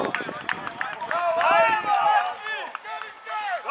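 Several players shouting and calling to one another across the pitch during a football match, overlapping voices that rise and fall, loudest about halfway through. A few sharp knocks in the first second.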